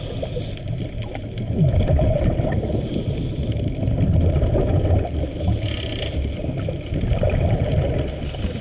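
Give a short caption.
Water noise heard from under the water through a camera's waterproof housing.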